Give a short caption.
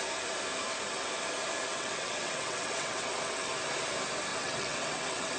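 Steady, loud rushing noise with a faint hum, like a blower or fan running continuously.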